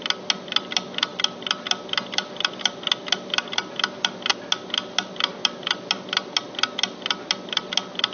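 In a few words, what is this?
kitchen timer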